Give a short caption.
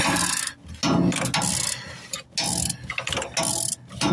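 Hand socket ratchet on a long extension clicking in repeated bursts, with short pauses, as fasteners on a truck's in-tank fuel pump assembly are worked loose.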